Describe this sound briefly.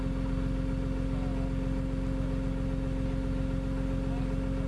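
Tow truck's engine running steadily at idle, a constant low rumble with a steady droning hum.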